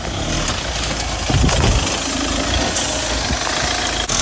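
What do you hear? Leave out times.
Mahindra Thar's 2.0-litre turbo-petrol four-cylinder engine running as the SUV crawls over rough dirt.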